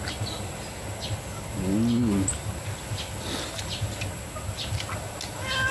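Animal calls, twice: a short call rising and falling in pitch about one and a half seconds in, and a higher call falling in pitch near the end.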